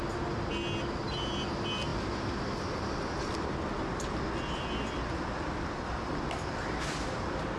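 Steady rumble of road traffic, heaviest in the bass. Short high chirps come in small groups about a second in, around two seconds in and again around five seconds in.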